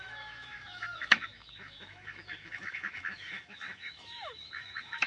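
Farmyard poultry calling in the background, a dense run of short honking and clucking calls, with two sharp knocks, the louder about a second in and another near the end.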